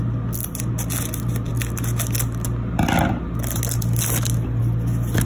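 Foil wrapper of a Pokémon trading-card booster pack being torn open by hand: crinkling and crackling, with one louder rip about three seconds in.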